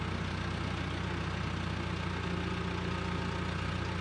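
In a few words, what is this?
engine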